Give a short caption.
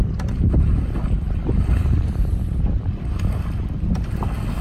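Wind buffeting the microphone in uneven gusts, a low rumble, over the wash of water around a small boat.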